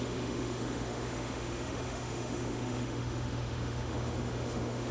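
Steady low hum of a refrigerated drink vending machine's cooling unit running, a constant pitched drone with a hiss over it.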